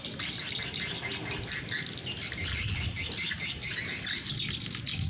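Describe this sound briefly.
Swiftlet calls, a dense, fast, high twittering of many chirps overlapping, played through a swiftlet-house "sonic" tweeter speaker as a lure call.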